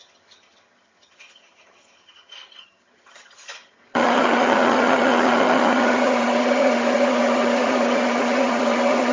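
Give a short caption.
Metal lathe running, turning a steel tensile specimen.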